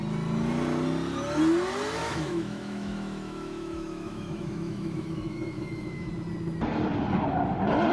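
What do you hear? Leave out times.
Drift car engine running hard, heard from inside the smoke-filled cabin.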